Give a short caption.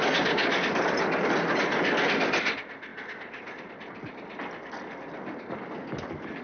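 Steam train running.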